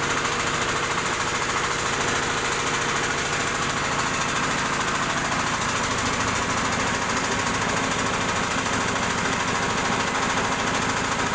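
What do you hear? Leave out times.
Rice huller running steadily under load, hulling paddy, with the rattle of milled rice pouring out through its chute. The noise is dense and even, with no change in speed.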